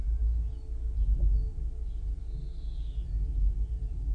in the Forest Garden - tripod ladder
Strong winds ebb and flow through the Forest Garden caught in the Japanese tripod ladder, school children in the playground, Chaffinch, Blackbird and House Sparrows, vehicles rush past on the lane.
25 February 2022, 11:23